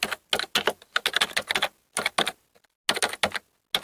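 Computer keyboard typing: quick, irregular key clicks, with a pause of about half a second a little after halfway.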